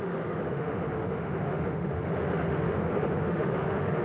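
Volcanic eruption, with lava spattering and steam billowing: a steady low rumble with no separate blasts.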